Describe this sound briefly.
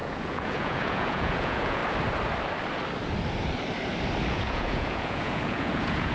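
Sea surf and wind buffeting the microphone: a steady, loud rushing noise.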